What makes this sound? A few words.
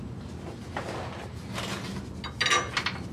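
ratchet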